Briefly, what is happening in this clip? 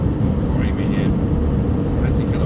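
Steady road and engine noise inside the cab of a van-based motorhome driving along, a low rumble with a steady hum, heard from inside the cab. Voices talk quietly over it at times.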